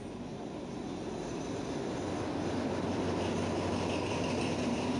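Diesel-electric locomotive of a passenger train drawing into the station and passing close by along the platform, its engine and wheels growing steadily louder.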